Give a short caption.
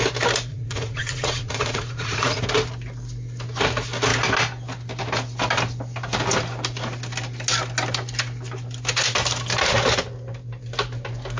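Plastic printer housing parts and cables being handled.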